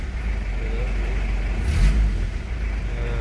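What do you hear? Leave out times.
Isuzu Panther's non-turbo diesel engine idling steadily, heard from inside the cab.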